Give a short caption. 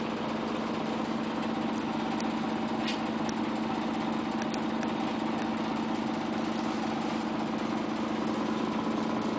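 Scania CN94UA OmniCity city bus engine idling steadily, heard from inside the passenger cabin.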